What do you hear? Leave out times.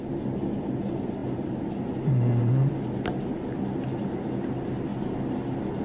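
Steady low room hum.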